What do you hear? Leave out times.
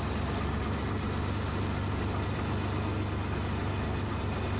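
A 1989 Ford Ranger pickup's engine idling steadily, heard close from underneath the truck.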